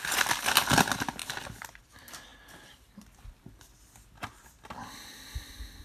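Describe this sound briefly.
Foil trading-card pack wrapper crinkling loudly as it is torn open.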